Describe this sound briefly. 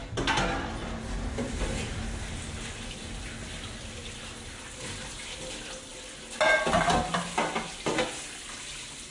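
Scattered knocks and taps at irregular intervals over a faint steady hiss.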